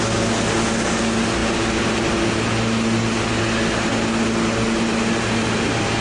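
R160B subway train with Siemens propulsion at the platform, a loud steady electrical hum under a noisy drone, as it starts to pull out. A faint higher tone comes in about five and a half seconds in and creeps up slightly near the end.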